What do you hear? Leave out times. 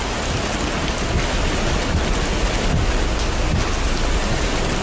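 Torrential rain falling on a car's roof and windshield, heard from inside the cabin as a dense, steady hiss with scattered sharper drop hits over a constant low rumble.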